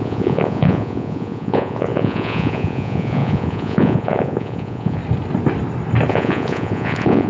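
Fireworks and firecrackers going off: a string of sharp bangs and pops at irregular intervals, the loudest shortly after the start, midway and near the end. A faint falling whistle runs about two and a half seconds in.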